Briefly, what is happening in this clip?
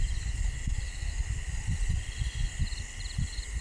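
Night insects chirping in chorus: steady high trills with a repeating pulsed chirp above them. Under them are irregular low thumps and rustling of leaves brushed by someone walking through dense undergrowth.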